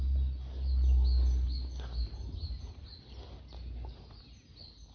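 A songbird calling over and over, a short high chirp about twice a second, with a low rumble under it for the first two seconds.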